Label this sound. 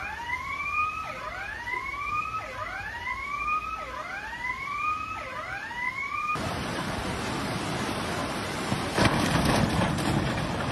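siren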